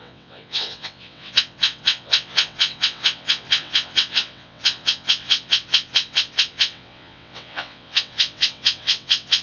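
Rapid metallic tapping, about four sharp strikes a second, as a slim metal tool knocks against a scooter's centrifugal clutch shoe assembly. The tapping stops for about a second near seven seconds in, then resumes at the same pace.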